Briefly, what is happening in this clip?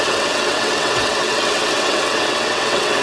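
Atrix Omega HEPA pest vacuum running steadily, drawing air through its crevice tool and hose: an even rush of air with a faint high whine.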